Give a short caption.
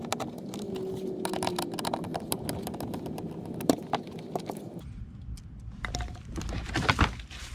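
A screwdriver backing out the screws of a plastic door-panel armrest piece, with many quick irregular clicks and ticks of the tool against the screws and plastic.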